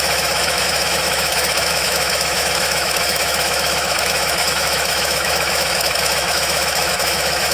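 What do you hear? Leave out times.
PZL M-18 Dromader's ASz-62IR nine-cylinder radial engine running steadily at a constant speed on the ground.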